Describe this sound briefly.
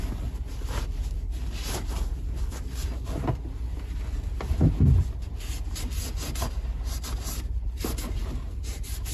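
A cloth rag rubbing and wiping over an axe head and its wooden handle in quick, repeated strokes.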